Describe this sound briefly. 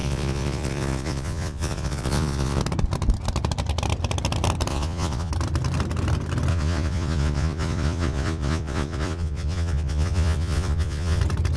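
A drag race car's engine at full throttle.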